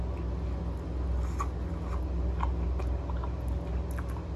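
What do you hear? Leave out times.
Close-miked chewing of a soft air-fried mackerel croquette.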